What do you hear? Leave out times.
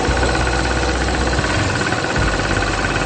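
Household sewing machine running steadily at speed, stitching a zigzag picot edge with a picot foot.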